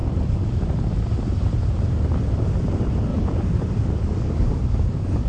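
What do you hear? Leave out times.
Airflow of paraglider flight rushing steadily over the camera's microphone as a deep wind rumble.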